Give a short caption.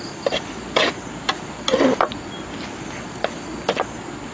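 A metal spatula scraping and knocking against an iron pan as mushrooms are stir-fried over a wood fire, in irregular clusters of clicks. Insects chirp steadily throughout.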